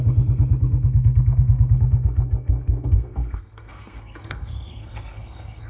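Royal Enfield Bullet's single-cylinder engine running with an even beat under way, the beats slowing and fading out about three and a half seconds in. After that there is a low, quiet hum with a couple of light clicks.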